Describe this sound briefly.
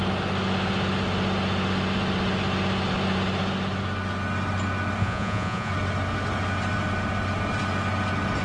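John Deere 7200R tractor's six-cylinder diesel running steadily under load while pulling a seven-furrow plough through the soil.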